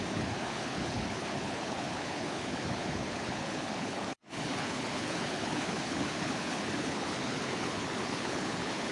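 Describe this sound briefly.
Broad waterfall pouring over a stone dam wall into a pool, a steady, dense rush of falling water.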